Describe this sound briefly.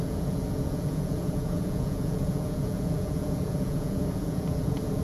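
Steady low background hum.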